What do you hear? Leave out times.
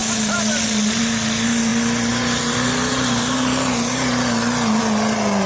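A 2.6-class diesel pickup truck runs at full throttle under pulling load, its tyres spinning in the dirt.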